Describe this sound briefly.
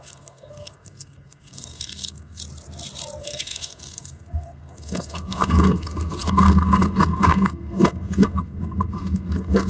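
Small magnetic balls being handled.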